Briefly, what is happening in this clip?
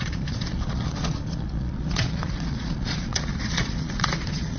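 Paper and sticky tape being handled: rustling, crinkling and small scattered clicks as a paper craft is folded and its sides taped together.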